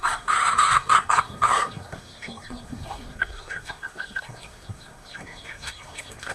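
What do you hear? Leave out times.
Young native chickens (ayam kampung) cheeping and clucking as they peck at feed, with many quick taps of beaks on a plastic feeder tray.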